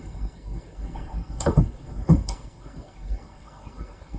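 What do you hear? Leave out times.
Computer mouse clicking.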